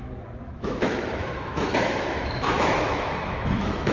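Squash rally: the ball struck by rackets and rebounding off the court walls, heard as sharp hits in quick pairs about once a second, starting about a second in, with a short echo from the enclosed court.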